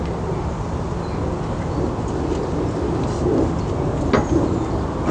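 Outdoor ambience with a steady low rumble, and one sharp knock of wood on wood a little before four and a half seconds in as logs on a fire rack are handled.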